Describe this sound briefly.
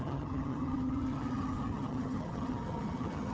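BMW S1000RR's 999 cc inline-four engine pulling hard on track, its note rising and falling through the bends.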